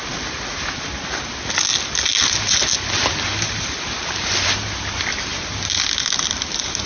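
Baby mountain gorilla tearing and chewing a fresh bamboo shoot: short crackling, tearing sounds in two bouts, about one and a half seconds in and again about five and a half seconds in.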